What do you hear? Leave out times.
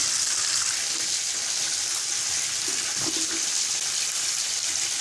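Crumb-coated chicken skewers shallow-frying in hot ghee: a steady sizzle, with a few faint knocks as the golden-brown pieces are lifted out with a silicone spatula.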